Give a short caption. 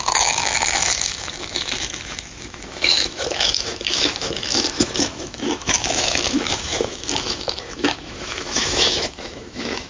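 Two people biting into and chewing deep-fried Myungrang Korean hot dogs, close-miked: the crisp fried batter crunches in irregular crackles over wet chewing.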